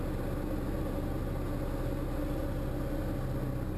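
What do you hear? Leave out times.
Single-engine Diamond light aircraft's piston engine and propeller droning steadily, heard inside the cockpit, at reduced power on final approach to land.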